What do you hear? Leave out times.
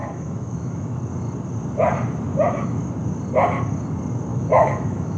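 A dog barking six short times, mostly in pairs, over a steady high chirring of crickets: night ambience.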